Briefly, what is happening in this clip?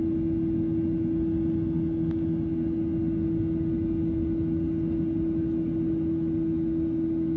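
Cabin noise inside a Boeing 737-800 during the climb-out.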